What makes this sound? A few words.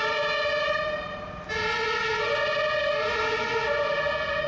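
siren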